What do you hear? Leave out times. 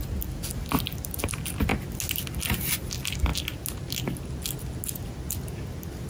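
A Shih Tzu puppy nibbling and mouthing a finger while shifting on a sheet of paper.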